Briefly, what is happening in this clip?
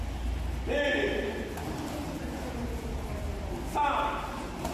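A man's voice calling out counts for a group drill in a large hall.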